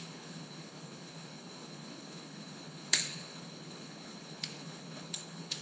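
Click-type torque wrench tightening flathead cap screws into an engine block to 40 foot-pounds: one sharp, loud click a little past halfway as the wrench breaks at its setting. Lighter metal clicks and ticks come before and after it.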